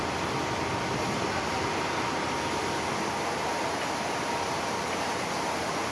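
Steady roar of fire-engine pumps running at a fire, feeding water to a ladder platform's monitor, with the hiss of the water stream mixed in and a faint steady whine.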